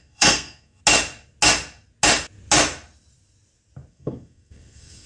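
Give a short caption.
Hammer taps on a pin punch driving the finger-lever pin home in a Miroku Winchester 1886 action.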